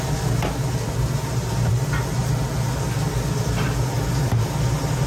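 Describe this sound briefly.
A steady low machine hum, with scattered light knocks and clicks as a knife cuts into a raw leg of lamb and taps the stainless steel tray beneath it.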